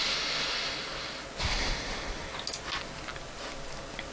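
A soft breath fading out close to the microphone, then a short breathy noise and a few faint clicks.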